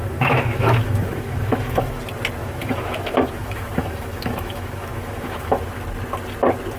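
Wet squelching as a hand kneads raw chicken pieces into thick egg-and-flour batter in a steel bowl, with a few sharper ticks at irregular moments.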